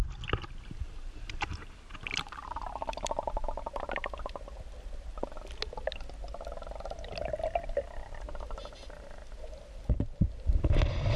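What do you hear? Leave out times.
Muffled underwater sound around an action camera held below the surface over a coral reef: water sloshing and gurgling with a steady wavering hum.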